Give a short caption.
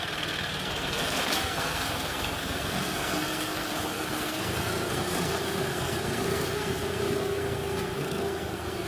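John Deere tractor's diesel engine running steadily under load as it pulls a disc plow through floodwater, with a few sharp knocks along the way.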